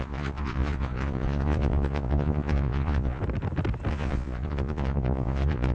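Wind buffeting the microphone of a phone held at the window of a moving car: a loud, steady rush broken by rapid, uneven gusts.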